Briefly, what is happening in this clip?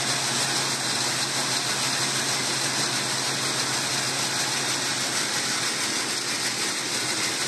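Gravity table seed separator running while it sorts soldier beans, its fan and shaking deck making a steady rush over a low hum.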